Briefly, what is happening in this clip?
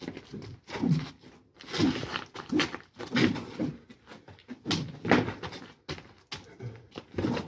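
Sparring sticks clacking against each other and landing hits in quick, irregular flurries, with short lulls between exchanges.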